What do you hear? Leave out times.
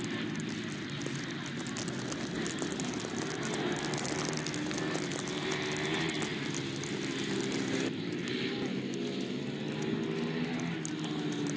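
Several ice speedway motorcycles racing, their single-cylinder engines revving hard, the pitch rising and falling as they run the turns and pass one another.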